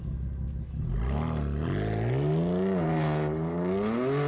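BMW M4's twin-turbo inline-six with an Akrapovič exhaust idling with a low rumble, then launching hard about a second in. The loud exhaust note climbs in pitch through the gears, dropping at each upshift.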